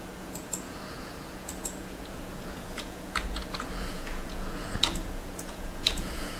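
Computer keyboard and mouse clicks: scattered single taps, coming more often in the second half, over a faint steady hum.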